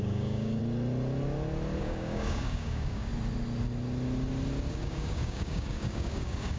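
Subaru WRX STI's turbocharged 2.5-litre flat-four, fitted with a Cobb SF intake and Accessport tune, accelerating hard and loud. The engine pitch climbs, breaks at a gear change about two seconds in, and climbs again through the next gear. Around four and a half seconds in it eases off, leaving wind and road noise with a faint high whistle.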